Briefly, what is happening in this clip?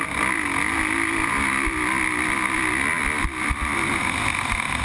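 Motocross bike engine heard from on board, revving up and down over and over as the rider works the throttle and gears around the track.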